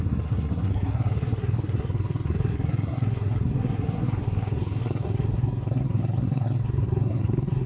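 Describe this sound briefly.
Motorcycle engine running steadily under way.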